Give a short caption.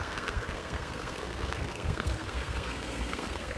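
Traffic on a wet road: passing cars with tyres swishing on the wet asphalt, and a low rumble that swells and fades.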